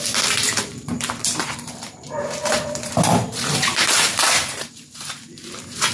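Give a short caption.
Clear plastic wrapping crinkling in irregular bursts as it is handled and pulled off a wrench.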